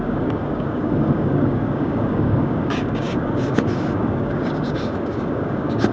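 Steady road and engine noise inside a moving car, as picked up by a dashcam's built-in microphone, with a few light ticks and knocks a little past halfway through.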